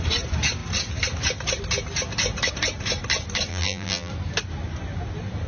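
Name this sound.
spoon and bowl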